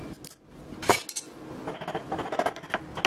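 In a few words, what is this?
saw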